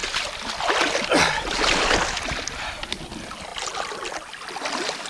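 Water splashing and sloshing as a person wades through a shallow river dragging a canoe, loudest about a second or two in, with wind rumbling on the microphone.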